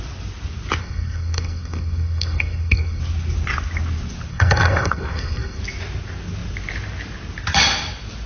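Eggs being cracked on a glass mixing bowl: scattered sharp taps and clicks of shell, with a louder cluster of cracking about halfway through. Near the end comes a single sharp clink with brief ringing, the loudest sound.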